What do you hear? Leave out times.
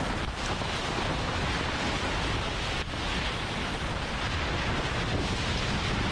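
Steady wind noise buffeting the camera's microphone, with water rushing along the hull of a sailboat under way in strong wind.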